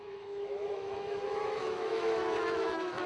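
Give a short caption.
A pack of shortcar race cars, small cars running motorcycle engines, racing past. Several engines are heard at once at different pitches, their revs rising and falling.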